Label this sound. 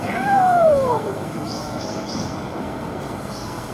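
cat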